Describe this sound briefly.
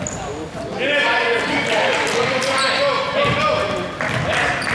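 Basketball being dribbled on a hardwood gym floor amid indistinct shouting from players and spectators in a large gym.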